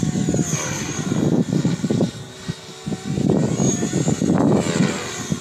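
Electric Align T-Rex 550 RC helicopter flying at a distance: a thin high rotor and motor whine that swells about half a second in and again about three and a half seconds in. Gusty wind buffets the microphone, heaviest at the start and near the end.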